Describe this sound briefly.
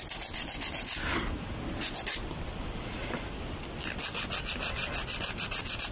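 A Staleks nail file with a coarse replaceable abrasive pad rasping against a fingernail in quick back-and-forth strokes.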